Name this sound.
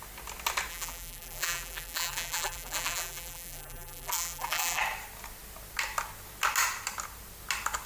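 screwdriver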